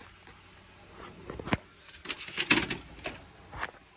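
Handling noise from a phone camera being grabbed: after a quiet second and a half, a string of knocks and rubs against the microphone, the loudest a little under three seconds in.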